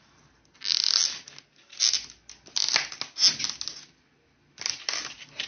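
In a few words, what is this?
plastic packaging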